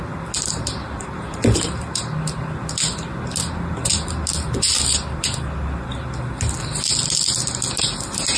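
Small blade cutting and shaving a piece of dry, crunchy soap held in the fingers: soft crisp crackles and crunches at irregular moments, coming thicker near the end as the fingers press into crumbled soap.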